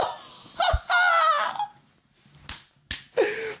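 A man shouting and laughing in excitement, with a dull thump about a second in. After a pause come two sharp taps.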